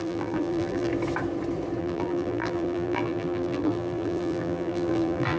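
Wooden spatula stirring leafy greens into a stainless steel pot of boiling mung bean soup, with scattered light knocks against the pot, the sharpest about five and a half seconds in. A steady hum runs underneath.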